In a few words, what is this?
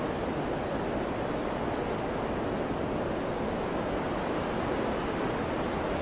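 wind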